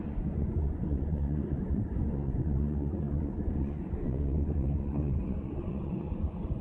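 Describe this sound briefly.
Steady low rumble of wind buffeting the microphone on the open top deck of a cruise ship under way, under a faint steady hum from the Carnival Pride's machinery.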